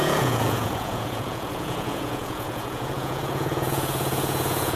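Motorcycle engine running at low speed as the bike rolls slowly, its pitch dipping slightly about half a second in, then holding steady, with a brief hiss near the end.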